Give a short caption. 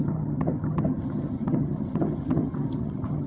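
Festive fireworks display.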